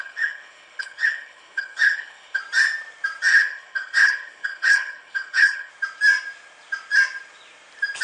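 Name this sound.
parakeet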